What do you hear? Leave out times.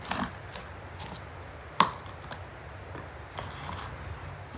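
A large lump of mixed slime stretched and squeezed by hand, giving irregular sticky clicks and pops.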